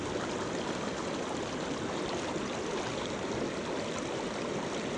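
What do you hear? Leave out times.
Shallow rocky river rushing over stones in riffles.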